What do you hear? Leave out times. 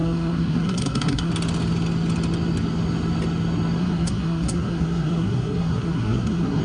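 Twin-engine Cessna 340's turbocharged six-cylinder piston engines and propellers running at low taxi power, heard inside the cockpit as a steady drone.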